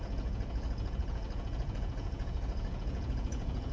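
Tractor's diesel engine running steadily under load, driving a water pump.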